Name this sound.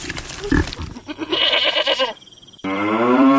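cow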